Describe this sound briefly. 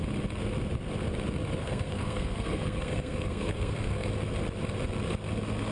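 Motorcycle engine running at a steady cruise, pitch holding level, with heavy wind and road noise on a bike-mounted camera.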